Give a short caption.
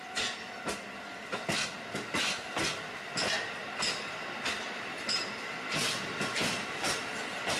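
Train wheels clicking over rail joints on a slow-moving train, the EF81 locomotive hauling the E531 set.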